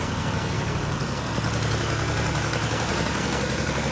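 An engine-driven machine running steadily: a low hum with a fast, even throb.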